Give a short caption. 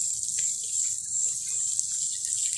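Water pouring in a stream from a plastic watering can's spout and splashing onto mulched soil, a steady hiss throughout.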